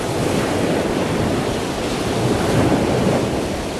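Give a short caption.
Sea waves washing in.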